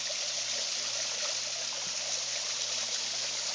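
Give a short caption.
Water falling and splashing down a lit rock waterfall into a pool, a steady, unbroken rush with a faint low hum underneath.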